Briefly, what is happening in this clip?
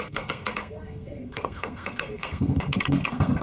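Hand food preparation: fast runs of sharp scraping and cutting strokes, from cheese grated on a metal grater and a knife slicing onion, pepper and olives on a wooden cutting board, in two bursts with a quieter gap between.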